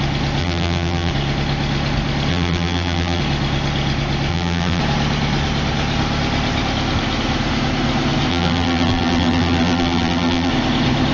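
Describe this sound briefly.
UAZ-3153's UMZ-417 four-cylinder petrol engine idling steadily, still warming up after a cold start.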